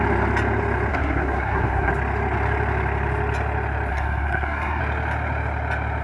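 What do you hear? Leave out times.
Massey Ferguson 240 tractor's three-cylinder diesel engine running steadily under load while pulling a tine cultivator.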